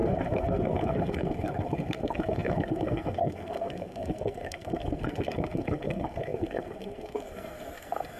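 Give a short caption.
Underwater breathing sounds of a diver, heard through the camera's housing: a short, thin high hiss of an in-breath through the regulator.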